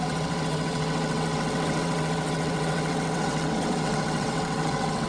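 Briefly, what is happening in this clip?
Deutz diesel engine of a Vermeer RT650 trencher running steadily while the hydraulic trencher boom is worked.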